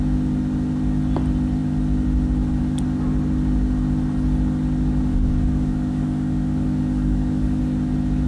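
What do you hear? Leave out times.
Steady low background hum with a few faint, widely spaced clicks.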